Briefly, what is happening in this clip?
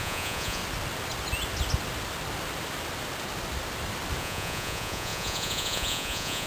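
Woodland birdsong over a steady outdoor hiss.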